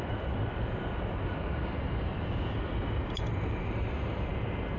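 A single sharp metallic click about three seconds in, from a fixed-spool carp reel's bail arm being flipped open ready to cast, over a steady low rumble.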